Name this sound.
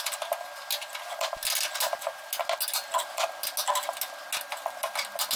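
spanner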